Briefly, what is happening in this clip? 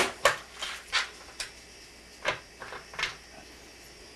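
Small metal parts and hand tools clinking and knocking during work on a dryer drum roller: a run of light, irregular clicks.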